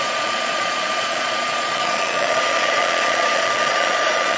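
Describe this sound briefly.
Embossing heat gun blowing steadily over a wet watercolour card to dry it.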